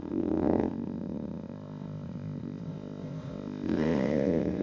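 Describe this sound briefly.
KTM 690 Duke's single-cylinder engine under way, its pitch climbing as it pulls hard out of bends several times and dropping back each time the throttle closes.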